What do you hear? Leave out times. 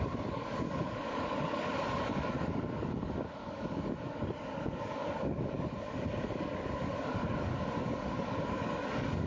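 Aircraft engine noise: a steady rumble with a whine held over it, with no sudden changes.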